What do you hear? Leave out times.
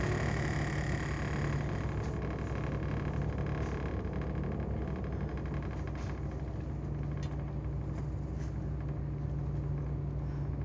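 Double-decker bus's diesel engine heard from the upper deck, running steadily under road noise from tyres on a wet road.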